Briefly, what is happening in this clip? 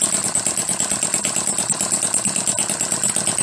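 Scratch-built miniature four-stroke, spark-ignition flathead engine (1/2-inch bore and stroke) running with rapid, even firing pulses.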